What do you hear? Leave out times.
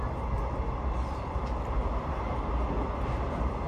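Passenger train running at speed, heard from inside the carriage.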